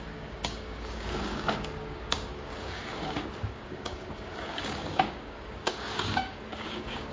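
A plastic applicator tool worked over a rub-on decor transfer on a mirror: soft rubbing with scattered light clicks and taps as it is pressed down and lifted.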